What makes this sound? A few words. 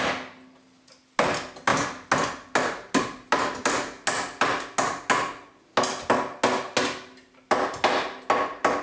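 hammer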